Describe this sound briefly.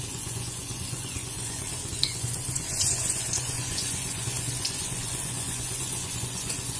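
Rice-and-lentil batter fritters (dhuska) deep-frying in hot oil in a kadhai, the oil sizzling and bubbling steadily.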